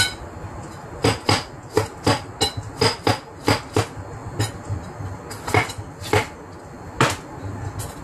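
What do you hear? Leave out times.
Kitchen knife cutting plums on a plastic cutting board: irregular sharp knocks as the blade strikes the board, coming in quick clusters with short pauses between them.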